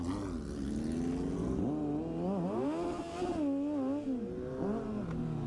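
Several sport motorcycles revving, their engine notes overlapping and rising and falling in pitch.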